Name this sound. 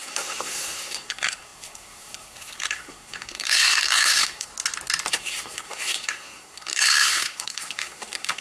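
tape runner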